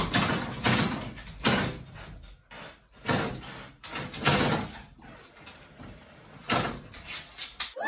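A dog's paws scratching and knocking at a glass-paned door, rattling it in a string of separate bursts. Near the end a long, high-pitched cry comes in.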